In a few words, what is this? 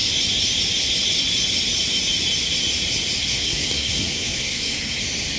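insects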